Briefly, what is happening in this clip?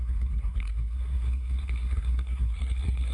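Wind buffeting the microphone of a road bike's camera during a fast descent: a loud, steady low rumble, with the hiss of tyres on wet pavement rising and falling over it.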